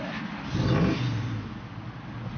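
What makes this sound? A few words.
car engine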